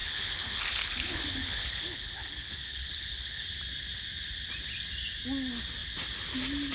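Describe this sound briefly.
Forest ambience: a steady high insect drone.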